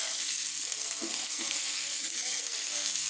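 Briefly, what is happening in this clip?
Vegetable burger filling (grated carrot, tomato, peas, paneer and grated cheese) sizzling steadily in oil on a tava while a wooden spatula stirs and scrapes it.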